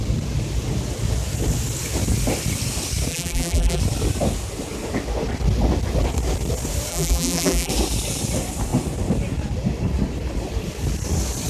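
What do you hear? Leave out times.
Deccan Queen express coaches running at speed, heard from an open coach doorway: a steady rumble of wheels on the rails with clickety-clack and rushing air.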